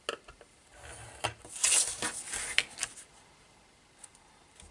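Cardstock being handled and repositioned on a paper trimmer for diagonal scoring: light clicks and taps, with a paper rustle loudest about two seconds in.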